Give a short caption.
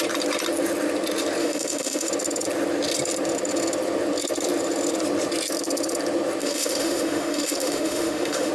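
Scattered metal clinks and taps as a cast-iron bearing retainer and its bolts are fitted.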